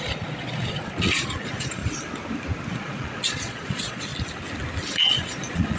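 Plastic shopping bags and snack packets rustling and crinkling in short bursts as they are handled, with a brief clink a little past four and a half seconds in.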